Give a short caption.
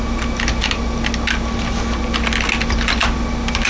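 Computer keyboard keystrokes in short scattered runs.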